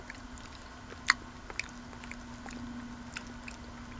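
Close-miked mouth sounds of a person eating a spoonful of semolina porridge with cherries: soft chewing with small wet clicks, and one sharper click about a second in. A faint steady low hum runs underneath.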